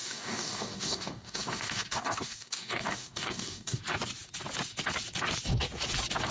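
Pages of a thick softcover paper planner being leafed through by hand: a run of quick papery flaps and rustles, one after another.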